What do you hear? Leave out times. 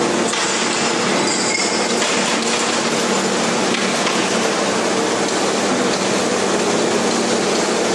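Steady, loud industrial din of a 5000-ton hydraulic forging press and its manipulator working a red-hot steel forging, with a few faint high squeals at times and no distinct blows.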